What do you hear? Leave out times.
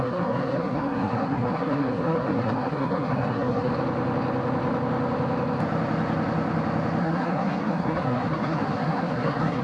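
A vehicle engine running at a steady speed.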